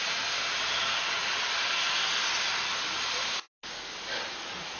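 Steam hissing from several steam locomotives running in a line: a loud, steady hiss that breaks off in a brief dropout about three and a half seconds in, then carries on quieter with a few soft puffs.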